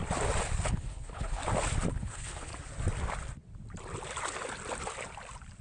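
Wind buffeting the microphone over irregular splashing and swishing of feet wading through shallow floodwater and grass.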